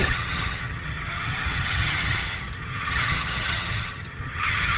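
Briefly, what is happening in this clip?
Wind buffeting the microphone of a skier's camera during a downhill run, with the hiss and scrape of skis carving on snow swelling and fading throughout.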